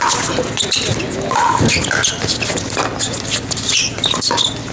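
Pickleball rally: paddles hitting the hollow plastic ball in a quick run of sharp pops, with sneakers squeaking on the hard court.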